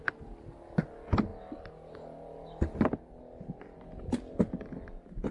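Bicycle rattling and knocking over uneven ground: a sharp click or clack every second or so, over a steady low hum made of several tones that fades out near the end.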